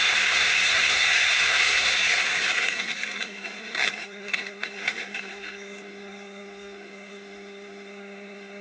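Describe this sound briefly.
The loudspeaker of a Philips TX711 portable black-and-white TV gives out a loud, even static hiss.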